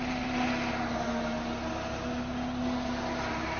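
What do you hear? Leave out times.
A John Deere tractor's diesel engine driving a silage chopper, running steadily with a constant whine.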